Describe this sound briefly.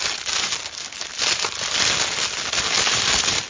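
A plastic packet crinkling and rustling in a run of crackly handling noises as a soft scarf is worked out of it.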